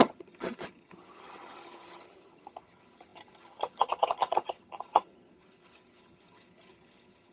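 A couple of knocks and a soft rustle as items are set on the bench and a tissue wipe is handled. About three and a half seconds in comes a quick run of clicks as the pump-top isopropyl alcohol dispenser is pressed against the wipe, then one last click. The rest is faint.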